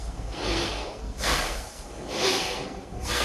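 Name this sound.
bokken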